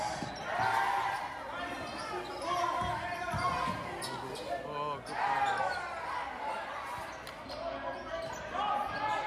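Basketball dribbled on a hardwood gym floor, the bounces echoing in the large hall, amid players and spectators calling out throughout.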